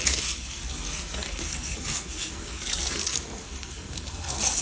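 Knife slicing along the flesh of a hybrid Mekong giant catfish on a wooden chopping block: faint wet cutting and scraping with a few soft ticks.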